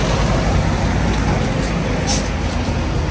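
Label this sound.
vehicle engine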